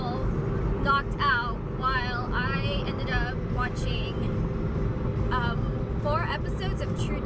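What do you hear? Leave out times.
Steady road and engine noise inside the cabin of a moving car, a constant low rumble with a hum, with people talking over it for most of the time.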